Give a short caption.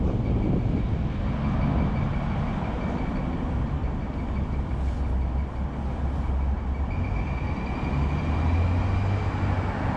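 Ride noise from a handlebar-mounted camera on a moving bike in city traffic: a steady rumble of wind and tyres on the wet road.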